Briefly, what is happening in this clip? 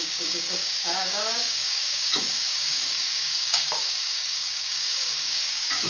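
Shrimp and sliced onions sizzling in hot oil in a ceramic-lined frying pan, with a spatula scraping and knocking against the pan as they are stirred.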